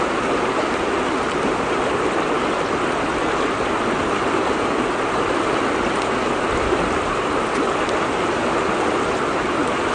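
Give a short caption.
River water rushing steadily past the rocks of the bank, a constant even rush with no break.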